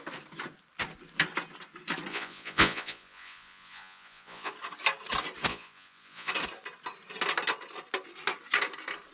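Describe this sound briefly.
Handling of a folding sheet-metal camp stove: irregular clinks, knocks and scrapes of metal panels being set down and unfolded, mixed with rustling of a rain jacket and tent fabric.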